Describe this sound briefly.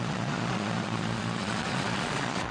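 Muscle cars with V8 engines driving past, their engine notes rising and falling as they rev and pass.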